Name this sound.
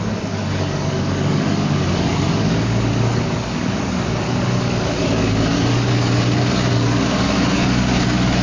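truck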